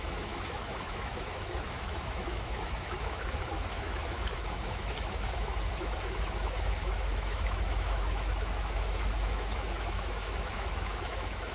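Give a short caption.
Shallow gravel creek running over a small riffle: a steady rush and trickle of water.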